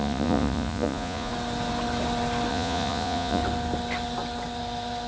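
Water crane filling a steam locomotive's water tank: a steady rushing of water, with a faint steady hum underneath.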